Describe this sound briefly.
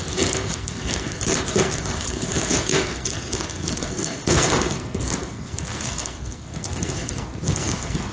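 Plastic mailer bag being pulled open and handled, rustling and crinkling with irregular sharp crackles.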